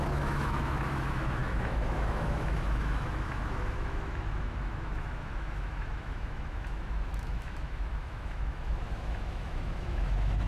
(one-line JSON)
{"title": "Gitschiner Staße/ Lindenstraße, Berlin, Deutschland - everyday life along gitschner street", "date": "2021-11-15 15:30:00", "description": "the audible pedestrian traffic light signal beat keeps the space under the subway in the crossing area together.", "latitude": "52.50", "longitude": "13.40", "altitude": "38", "timezone": "Europe/Berlin"}